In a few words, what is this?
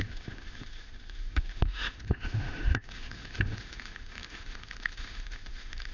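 wind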